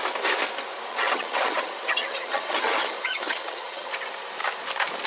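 A few irregular metal clanks and knocks as a mesh-decked metal rack is lifted off a jon boat.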